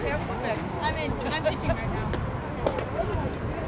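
Several voices of players and spectators talking and calling out over one another, many of them high-pitched, with a few light clicks.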